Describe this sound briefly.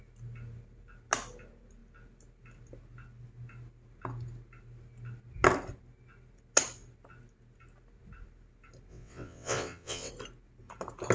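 Plastic magnetic stick-and-ball construction toy pieces clicking together as they snap into place and tapping as they are set down on a table: scattered, irregular sharp clicks with quiet stretches between.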